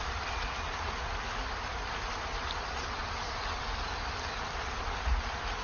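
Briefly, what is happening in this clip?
Steady rain falling, an even hiss throughout.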